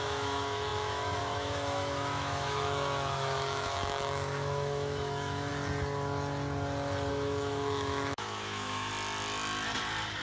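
Burnout car's engine held at high, steady revs while its rear tyres spin on the pad. About two seconds before the end it cuts abruptly to another car's engine at a lower pitch.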